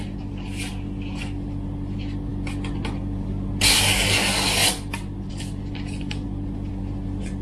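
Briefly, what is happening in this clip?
Japanese kitchen knife slicing through hand-held magazine paper.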